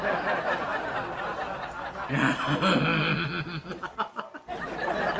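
Laughter: chuckling and snickering, with a stronger burst of laughing about two and a half seconds in.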